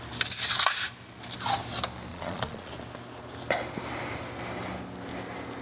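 Steady low hum of a workshop with scattered short scrapes, rustles and clicks of handling, as a clipboard and pen are handled and written on.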